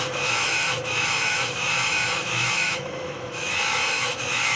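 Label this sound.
bench grinder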